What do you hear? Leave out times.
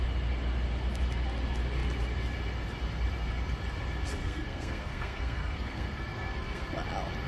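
Steady low rumble and hum, the background noise of a large warehouse, with faint distant voices now and then.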